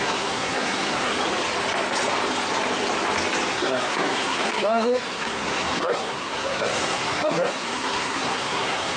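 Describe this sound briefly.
Aquarium filter pump running: a steady rush of moving, splashing water.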